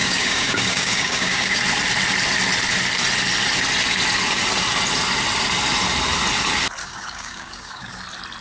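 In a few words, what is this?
rushing noise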